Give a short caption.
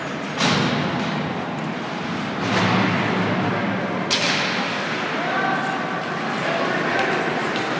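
Ice hockey rink ambience: a steady hubbub of spectators' voices, broken by several sharp cracks of sticks and puck against the ice and boards.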